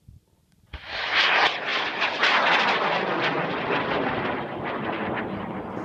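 An Aerotech N1000W (White Lightning) rocket motor in a 98 mm minimum-diameter rocket ignites about half a second in and burns with a loud, rough rushing noise full of crackles, fading slowly as the rocket climbs away.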